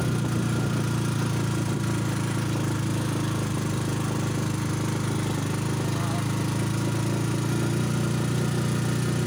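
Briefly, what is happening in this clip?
Motorcycle engine of a tricycle heard from its sidecar, rising in pitch under acceleration.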